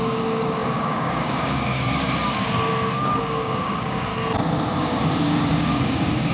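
Diesel engines of heavy earthmoving machines, a Hitachi long-reach excavator among them, running steadily with a tone that comes and goes above the engine rumble. The sound changes abruptly about four seconds in.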